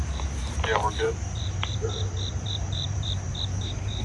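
A cricket chirping in an even rhythm, about three high chirps a second, starting about half a second in, over a steady low rumble. A brief distant voice is heard just after it begins.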